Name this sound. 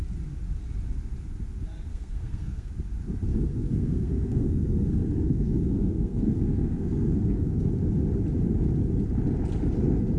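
wind noise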